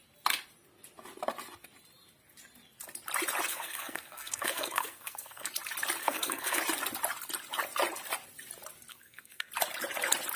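A few sharp knocks, then a hand sloshing and splashing through a basin of foamy soapy water, with many quick splashes, easing off near the end.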